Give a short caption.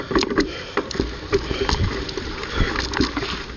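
Mountain bike riding down a rough dirt trail: continuous rattling and clattering of the bike over the bumpy ground.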